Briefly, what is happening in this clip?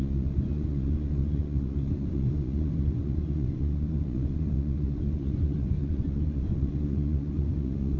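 Steady low rumble inside the cabin of a Boeing 737-700 climbing out after takeoff: its CFM56-7B jet engines and the rush of air over the fuselage, unchanging in level.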